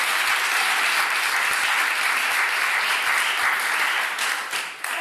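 Audience applauding, a dense, loud clapping that thins out to a few scattered claps near the end.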